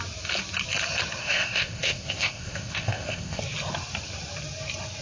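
Close-miked eating sounds: a mouthful of lemon rice and dal with a green chilli being chewed, with many quick wet clicks and smacks, dense for about the first three seconds, then sparser.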